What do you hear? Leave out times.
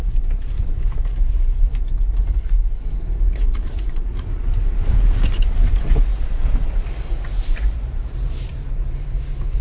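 Steady low rumble of a 4x4 crawling along a dirt off-road trail, heard from inside the cab, with scattered clicks and rattles of loose things jostling.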